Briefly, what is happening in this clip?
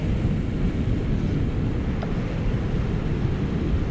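Wind buffeting the microphone of a camera held on a stick during a tandem paraglider flight: a loud, steady low rumble throughout.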